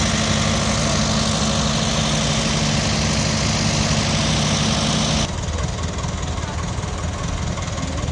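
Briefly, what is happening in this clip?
Vintage tractor engines running close by as tractors drive past.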